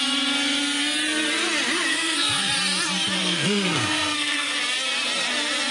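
Several racing radio-controlled speedboats' motors running flat out with a high whine, the pitch rising and falling as the boats pass and turn.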